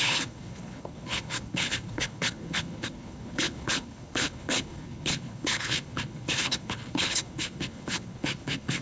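Pen drawing on lined paper: one longer scratching stroke at the start, then a run of short, quick strokes as the sketch is drawn and hatched.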